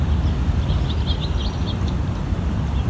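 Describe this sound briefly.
Kawasaki Vulcan 900's V-twin engine idling steadily, with small birds chirping in short bursts over the first part.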